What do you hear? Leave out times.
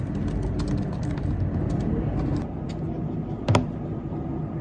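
Bites into a crusty cream puff and chewing, with the paper wrapper crinkling in the hand, over a steady low hum.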